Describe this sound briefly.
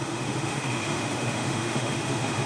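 Homemade Gingery metal lathe running, its belt-driven headstock turning a bar while the cutting tool takes a turning cut.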